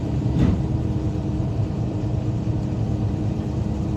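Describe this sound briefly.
Fishing boat's engine running steadily.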